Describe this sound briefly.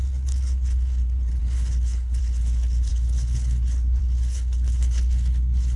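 Plastic wrap and bags crinkling and rustling as the packaging is pulled off a portable generator.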